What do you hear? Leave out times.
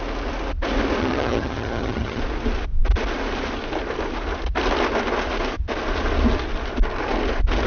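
Heavy rain drumming on a car's roof and windscreen, heard from inside the cabin as a steady hiss.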